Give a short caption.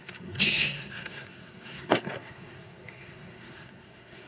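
Handling noises of a canister camping stove being put together.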